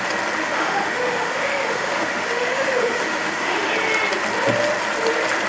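Mutton sizzling in melted butter in a steel karahi as a slotted metal spatula stirs and scrapes through the pieces. It is a steady, even sizzle.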